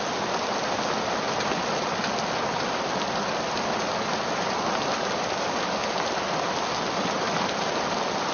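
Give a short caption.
Heavy rain falling on parking-lot pavement: a steady, unbroken spatter of drops.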